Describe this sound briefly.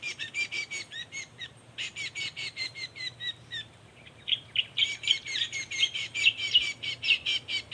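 Birdcall lure recording playing for bird trapping.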